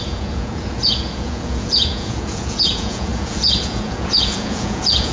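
A bird repeating a short, high, falling chirp at an even pace, a little more than once a second, over a steady low hum.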